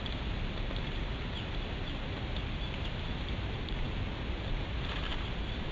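Steady outdoor hiss and low rumble on a nest-camera microphone, with faint scratchy rustles and ticks from the Bonelli's eagle shifting on its twig nest. A short cluster of rustling comes about four and a half seconds in.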